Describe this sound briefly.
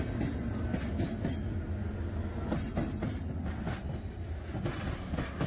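Train passing close by, sounding its horn.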